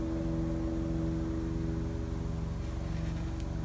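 Steady low hum made of several steady tones, unchanging throughout, with no handling noises.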